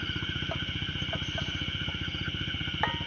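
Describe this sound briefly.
A small engine running steadily with a fast, even throb, under a steady high-pitched whine.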